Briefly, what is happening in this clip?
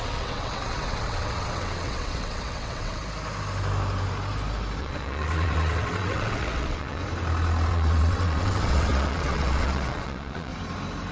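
Diesel engine of a Trường Giang dump truck running as the truck crawls over soft mud, its deep rumble swelling several times as it is given throttle.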